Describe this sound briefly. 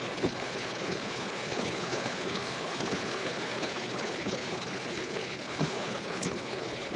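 Rain falling on a car's roof and windshield, heard from inside the car: a steady hiss dotted with many sharp ticks of individual drops.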